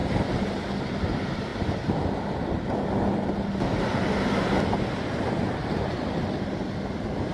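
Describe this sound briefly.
Wind buffeting the microphone over choppy harbour water, with a steady low drone of a ship's diesel engine underneath that fades in and out.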